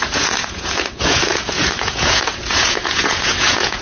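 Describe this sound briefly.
Bubble wrap and a clear plastic toy package crinkling and rustling as they are handled and unwrapped.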